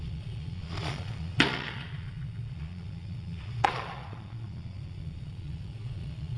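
Two sharp cracks of a baseball being struck, about two seconds apart, the first one preceded by a short rushing sound. A steady low hum runs underneath.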